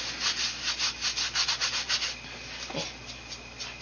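Packaging rustling and rubbing as the makeup bag is pulled out: a quick run of scratchy rustles for about two seconds, then quieter handling.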